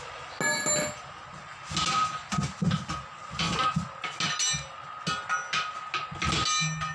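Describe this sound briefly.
Steel tyre lever striking and prying against the steel rim of a truck wheel while a tyre is being fitted.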